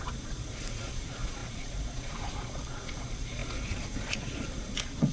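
Low, steady outdoor noise of wind and water around a small boat, with a single sharp click about three and a half seconds in and a short vocal sound near the end.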